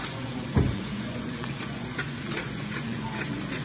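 Salt and pepper grinder being twisted over a skillet, giving scattered short clicks, with one duller knock about a second in, over a steady faint hiss of ground meat and vegetables sizzling in the pan.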